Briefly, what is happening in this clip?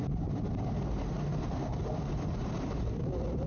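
Twin outboard engines of a towboat running steadily with the boat under way, mixed with wind rumbling on the microphone.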